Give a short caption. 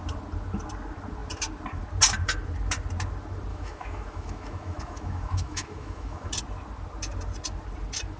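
Mother cat licking her newborn kittens: faint, irregular wet clicks and smacks of her tongue.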